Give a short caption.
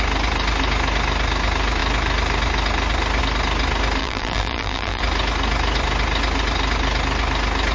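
Scania R truck's diesel engine idling steadily, heard from beneath the chassis.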